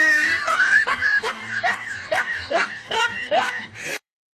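A person laughing in a quick run of short rising laughs, about three a second, that cuts off abruptly about three and a half seconds in.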